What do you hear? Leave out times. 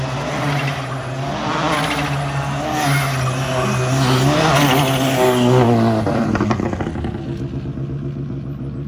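Rally car engines. First a car accelerates hard, its revs climbing and dropping through gear changes as it grows louder.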